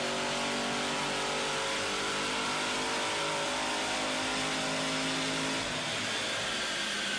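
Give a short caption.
2014 Chevy SS's 6.2-litre LS3 V8, supercharged by a Heartbeat TVS2300 blower and breathing through the factory manifolds and exhaust, run hard on a chassis dyno: a loud, steady engine note whose pitch climbs slowly over a long pull.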